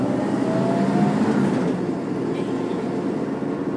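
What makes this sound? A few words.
bus engine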